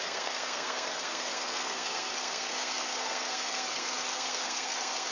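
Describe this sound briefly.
Forage wagon unloading chopped corn silage: the wagon's conveyor and beaters run steadily with tractor-driven machinery, under the hiss of silage pouring out.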